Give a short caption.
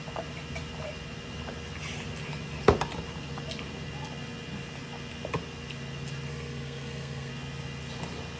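Close-up eating sounds: chewing and swallowing, with chopsticks clicking against ceramic bowls and a scatter of sharp knocks.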